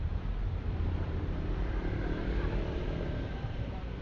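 A motor scooter passing on a wet street, its engine note swelling and fading over a low traffic rumble and the hiss of tyres on wet tarmac.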